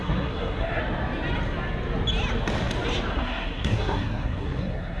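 Badminton hall with several courts in play: sharp racket-on-shuttlecock hits from other courts, a cluster of them a little past halfway, over a steady hubbub of players' voices in a large gym.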